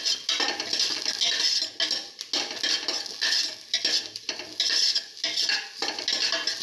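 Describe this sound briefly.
Sliced onion and whole shallots sizzling in hot oil in a stainless steel pot while being stirred continuously, the utensil scraping and tapping the metal in quick, irregular strokes.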